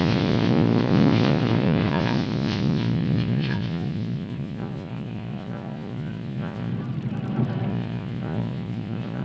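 Rumble and crackle left after an explosive cannon charge blows a truck over in a film stunt. It is loud at first and dies away over about five seconds, leaving a quieter background with faint voices.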